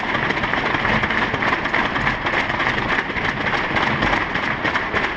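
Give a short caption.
Arena crowd applauding steadily and without a break, a minute of applause held as a tribute.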